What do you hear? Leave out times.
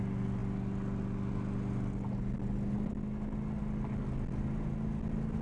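A small car's engine and road noise heard from inside the cabin while driving.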